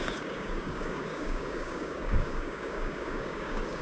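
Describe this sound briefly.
Shallow water washing and gurgling steadily along the shore.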